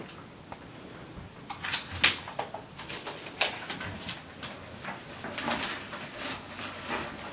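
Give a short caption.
Rustling and irregular light knocks and clicks of things being handled: a reusable shopping bag being unpacked and sheets of paper being handled.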